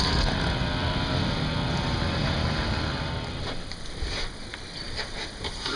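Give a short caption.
A few faint clicks and knocks from a hand-held camera being moved about, over a quiet background.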